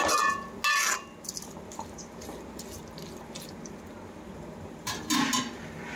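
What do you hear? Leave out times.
Steel spoon stirring grated beetroot in a steel kadai, scraping and knocking against the pan.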